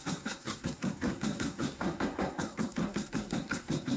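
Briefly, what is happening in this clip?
Large kitchen knife chopping raw chicken on a plastic cutting board, mincing it by hand.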